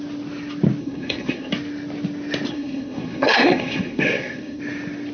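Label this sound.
dog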